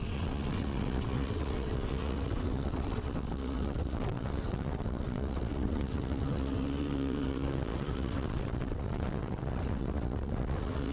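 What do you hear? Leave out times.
ATV engine running while riding along a gravel trail, its note shifting up and down with the throttle, with wind buffeting the microphone.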